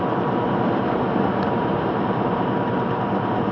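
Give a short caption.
Steady engine drone and road noise inside a semi-truck cab at highway speed.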